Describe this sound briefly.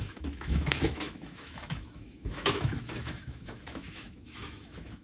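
Husky puppies whimpering and moving about in a plastic tub, with many short scratches and knocks of paws against the plastic.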